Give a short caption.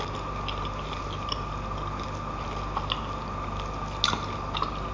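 Close-miked chewing and biting of pork lechon and rice, with sharp mouth clicks scattered throughout over a steady low hum.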